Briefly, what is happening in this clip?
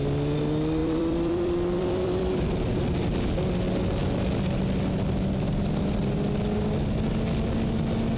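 A 2012 Kawasaki ZX-6R's inline-four engine running hard on track.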